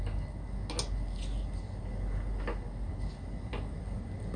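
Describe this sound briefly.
A few sharp, scattered clicks and taps of small metal parts as a washer and a keyed drive gear are fitted onto a shaft of a Toro mower transmission's pivot arm, with a low steady hum underneath.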